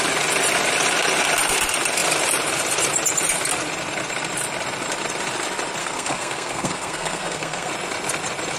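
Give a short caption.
Drill press motor running and its twist bit drilling into a thin slotted metal disc clamped in a vise.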